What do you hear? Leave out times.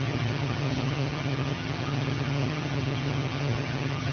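Steady machine hum with a low droning tone and an even hiss, unchanging throughout.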